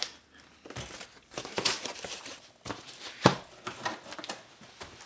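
Unboxing handling: a cardboard box being opened and a foam-wrapped honeycomb bed pulled out, with rustling and crinkling of the foam wrap and cardboard. A few sharp knocks come through, the loudest about three and a half seconds in.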